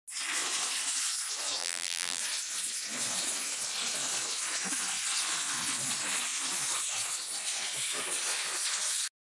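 A steady, even hiss, strongest in the high treble, that cuts in abruptly just after the start and cuts off abruptly near the end.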